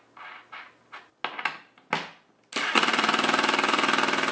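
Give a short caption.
A few faint clicks and knocks of parts being handled.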